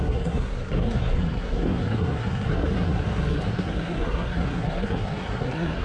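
Wind buffeting the microphone of a camera on a moving bicycle, a steady low rumble, with tyre and road noise from the ride underneath.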